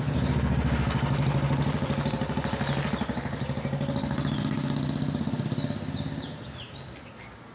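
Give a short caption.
Small birds chirping throughout in short, repeated falling notes.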